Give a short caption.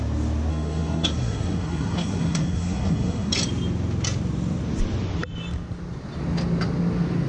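Scattered clicks and knocks of hands and a screwdriver working the plastic and metal parts of a partly dismantled photocopier, over a steady low rumble.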